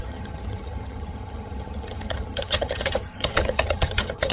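Typing on a computer keyboard: a quick run of key presses starting about two seconds in, after a short lull.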